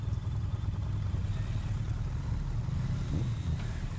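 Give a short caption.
Honda adventure motorcycle engines running steadily at a crawl.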